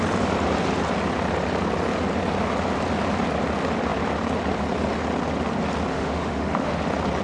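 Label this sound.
aircraft engine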